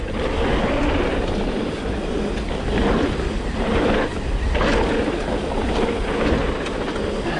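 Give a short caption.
Mountain bike riding down a packed-dirt trail: tyres rolling over the dirt, the bike rattling, and wind rumbling on the camera microphone.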